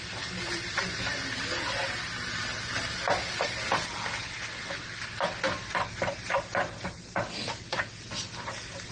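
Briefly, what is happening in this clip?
Ground beef frying with a steady sizzle in a stainless steel skillet while a spatula stirs and breaks it up, knocking and scraping against the pan.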